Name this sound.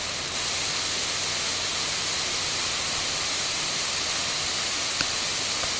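background hiss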